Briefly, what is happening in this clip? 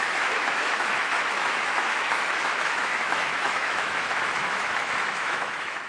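A concert-hall audience applauding.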